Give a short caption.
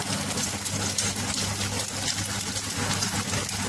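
Eggs frying in hot oil in a nonstick pan, sizzling and crackling steadily, with a steady low hum underneath.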